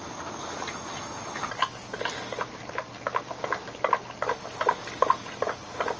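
Boxer puppies whimpering: a string of short, high squeaks, two or three a second, beginning about one and a half seconds in.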